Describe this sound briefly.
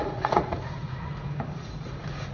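Handling noise from fitting a motor unit into a hard plastic housing: scattered clicks and knocks of parts being moved and seated.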